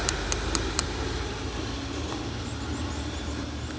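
Steady low background hum and rumble, with a few faint sharp ticks in the first second.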